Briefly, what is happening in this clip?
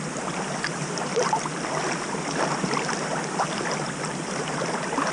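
Kayak paddling on calm water: quiet scattered drips and small splashes from the paddle.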